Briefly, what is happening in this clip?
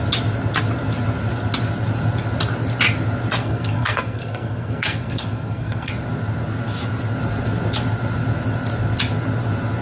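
Crab shell and a small metal pick clicking and cracking at irregular moments as meat is picked out of crab legs.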